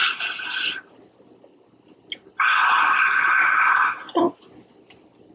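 A short breathy burst, then a noisy rush of breath and paper lasting about a second and a half as a paper napkin is pressed over the mouth and nose, with a small click just after.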